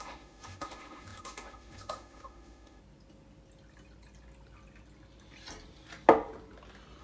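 Grain alcohol trickling and dripping from a bottle into a glass measuring cup, faint, with small drips that thin out about two and a half seconds in. Near the end comes one sharp knock, the glass bottle set down on a wooden cutting board.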